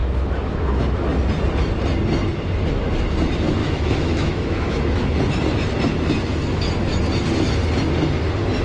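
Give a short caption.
A train rolling past on the rails: a loud, steady rumble of wheels on track, with rapid clicking of the wheels running over the rail joints.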